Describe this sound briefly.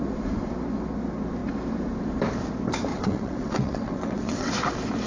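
Steady room hum.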